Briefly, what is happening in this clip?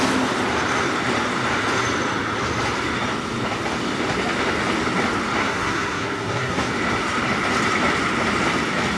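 Container freight train headed by a Siemens ER20 (class 223) diesel-electric locomotive passing close by.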